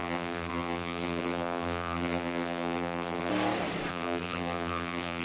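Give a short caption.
Chevrolet Camaro's engine revving hard up and down during a burnout, its rear tyres spinning and squealing on the asphalt.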